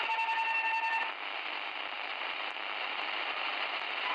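Portable shortwave radio tuned near 2130 kHz, on the railway communication channel, playing steady static hiss from its speaker. Near the start a pulsing, buzzy tone comes through for about a second, then only the hiss remains.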